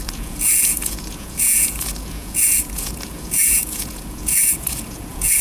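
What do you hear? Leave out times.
A single click.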